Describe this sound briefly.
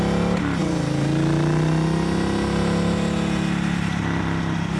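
Triumph Bonneville Bobber Black's parallel-twin engine running through a full exhaust.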